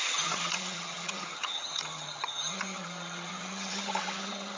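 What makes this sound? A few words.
model airplane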